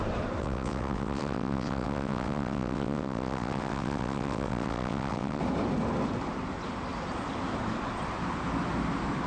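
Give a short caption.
A tram pulling away from the stop.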